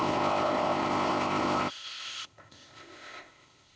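Power drill running hard for about two seconds as it bores holes in plastic, then running on more quietly with a thin whine for about half a second before stopping.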